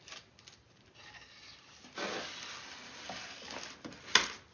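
Spatula stirring and scraping thick chocolate oatmeal no-bake cookie mixture in a stainless steel saucepan. A few light clicks come first, then a steady wet scraping for about two seconds from about halfway, and one sharp tap near the end.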